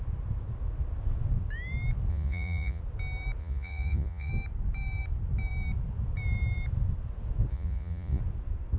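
Paragliding variometer sounding its climb tone: a short rising chirp about one and a half seconds in, then a run of short beeps a little under two a second, the last one drawn out, signalling lift in a thermal. Wind rushes on the microphone underneath.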